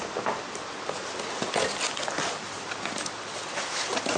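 Cardboard packing rustling and scraping as hands rummage in a shipping box, with scattered light knocks and clicks from packed cups and saucers being moved. The sharpest knock comes just under two seconds in.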